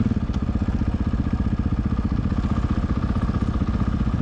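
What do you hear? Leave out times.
Single-cylinder KTM 500 dirt bike engine, heard from on the bike, running at low speed with a steady pulsing note as the bike rolls up and slows.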